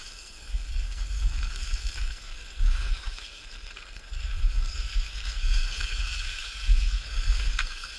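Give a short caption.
Loose scree crunching and sliding underfoot in long rushing spells as a hiker descends a scree gully, with wind buffeting the microphone.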